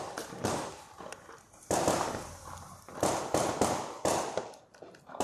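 Fireworks and firecrackers going off around the street: a rapid, irregular string of sharp bangs, several a second at times, each with a trailing echo, the loudest about one and a half seconds in.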